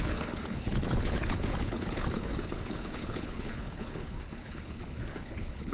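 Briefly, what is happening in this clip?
Mountain bike riding over a rocky dirt trail: 29-inch Maxxis Dissector knobby tyres crunching and rolling on dirt and stones under a steady low rumble.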